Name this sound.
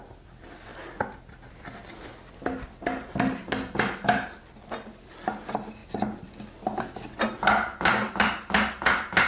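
wood knocking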